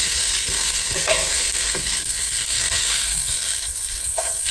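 Oil sizzling steadily on a hot griddle as tomatoes and bread pieces fry in it, with a sharp click about a second in and a few lighter taps from metal tongs turning them.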